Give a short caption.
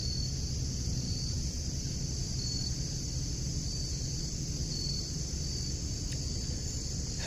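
Insects, crickets among them, chirping in a continuous high trill.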